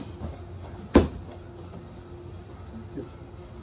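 Sharp smacks of gloved strikes landing during a kickboxing combination drill: one just after the start and a louder one about a second in.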